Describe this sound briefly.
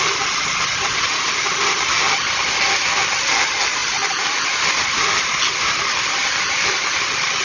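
Handheld electric angle grinder with a sanding attachment running steadily against wood, a constant hissing whir of abrasive on the surface of a wooden vase.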